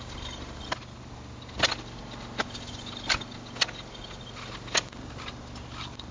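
Wooden Prismacolor Premier coloured pencils being swapped: six sharp clicks as pencils are put down and picked up, the loudest just under two seconds in, with faint pencil scratching on paper between them.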